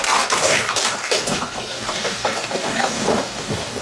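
Audience clapping that thins out and stops about one and a half seconds in, followed by a few faint high-pitched squeaks.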